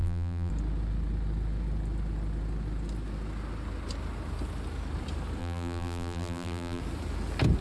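A steady low rumble inside the car, then a sharp, loud thump near the end followed by a smaller knock: a car door being shut.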